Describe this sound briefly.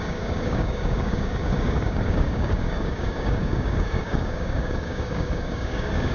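Suzuki V-Strom 650's V-twin engine running at low speed, its pitch rising and falling, heard through a bike-mounted camera.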